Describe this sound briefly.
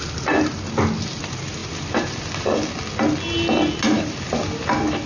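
Butter sizzling as it melts in a nonstick wok, with a spatula scraping and knocking against the pan at irregular moments.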